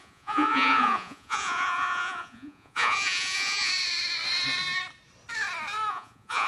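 A run of six high-pitched wailing cries with short breaks between them, each lasting half a second to two seconds; the longest and loudest comes about two and a half seconds in.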